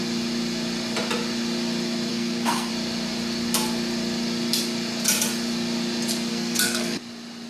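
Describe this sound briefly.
Steady electric machine hum with scattered light clicks and metal taps from tools.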